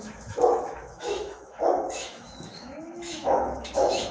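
A dog barking, about five barks with a pause in the middle.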